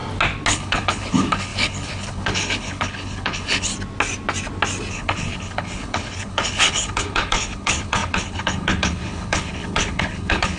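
Chalk writing on a blackboard: a steady, irregular run of short sharp taps and scratches, several a second, as a line of words is chalked out.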